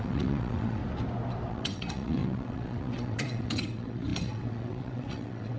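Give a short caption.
Metal clinking, tapping and scraping as a two-jaw gear puller is fitted and worked on the drive pulley of an antique Pickering steam governor held in a vise.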